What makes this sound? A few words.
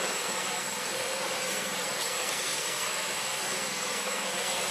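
ambient noise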